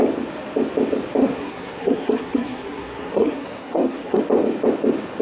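Dry-wipe marker writing on a whiteboard: a run of short, irregular strokes as letters are written, several a second with brief pauses between words.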